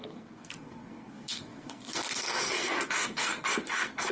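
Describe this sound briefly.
Close-miked eating of a boiled crawfish.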